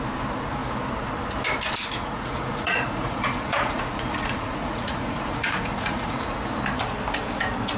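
Clinks and taps of kitchen prep: a utensil knocking against a glass mixing bowl while frying batter is stirred, with a few sharper knocks about one and a half to three and a half seconds in and lighter scattered ticks after.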